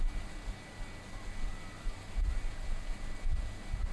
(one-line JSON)
{"title": "Bercylaan, Amsterdam, Nederland - Wasted Sound Construction Site", "date": "2019-10-30 11:43:00", "description": "Wasted Space\n‘‘The space platform offers a lot of waste. Maybe only consists of waste and objects (no waste). This could also be seen as Empty space and filled space. Unused space and used space. ........ Because all space has a potential use. All space can become the place or the space for a particular activity. This activity often is marked by the architecture.’’", "latitude": "52.39", "longitude": "4.90", "altitude": "3", "timezone": "Europe/Amsterdam"}